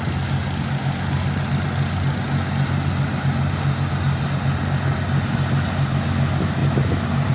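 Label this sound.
boat engine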